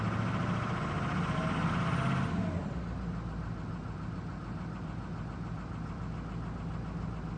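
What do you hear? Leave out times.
A dashboard warning chime pings repeatedly.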